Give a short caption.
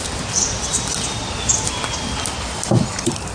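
Scattered knocks, clicks and clinks of objects being handled, irregular and never settling into a rhythm, over a steady low outdoor hiss, with a few faint bird chirps.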